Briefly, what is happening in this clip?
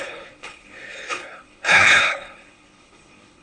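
A man breathing out hard through the mouth.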